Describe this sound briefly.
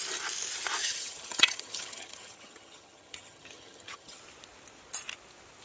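Grilled lamb chops being pushed off metal skewers with a knife onto an aluminium tray: irregular metal clinks and short scrapes as the meat slides off and the skewers are drawn out.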